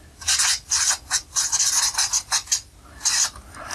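Felt-tip marker writing on flipchart paper: a run of short, faint strokes as the words are written out.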